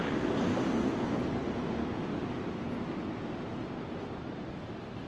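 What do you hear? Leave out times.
Outdoor street ambience.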